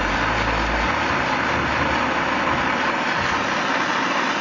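Handheld gas torch burning with a steady hiss, its flame shrinking the heat-shrink sleeve onto a power cable's ring terminal.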